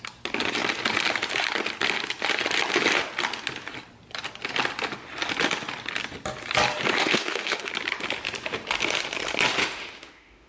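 Plastic packaging crinkling and rustling as it is snipped with scissors and pulled open by hand: a dense run of crackles and small clicks, with one sharp, louder crack near the end before it stops.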